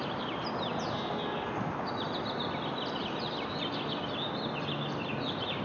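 Outdoor ambience: a steady background noise with many small birds chirping throughout.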